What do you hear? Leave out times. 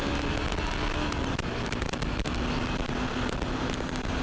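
Yamaha FZ V3's single-cylinder engine pulling hard at speed.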